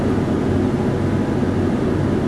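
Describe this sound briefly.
Hino Blue Ribbon city bus heard from inside the passenger cabin: a steady diesel engine drone.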